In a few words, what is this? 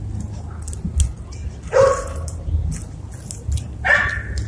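dog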